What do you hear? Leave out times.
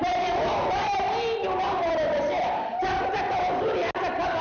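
A woman's voice shouting in a high, strained, drawn-out cry into a microphone, loud and almost unbroken, with a crowd of voices behind it.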